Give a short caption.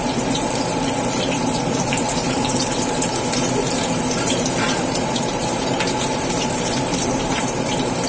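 Corn and dill-leaf pakoras deep-frying in hot oil in a steel pan: a steady sizzle with scattered small crackles.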